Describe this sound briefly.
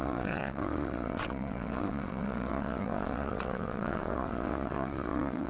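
Dirt bike engine running hard as it is ridden over rough trail, the revs rising and falling continuously, with a few sharp knocks.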